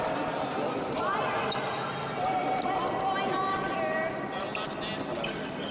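Overlapping, unintelligible voices of several people during a scuffle on a stone floor, with sharp knocks and clicks of bodies and gear; the loudest knock comes a little under two seconds in.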